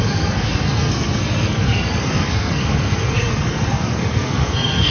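Steady outdoor city ambience from a height: a low, even rumble with a few faint bird chirps above it.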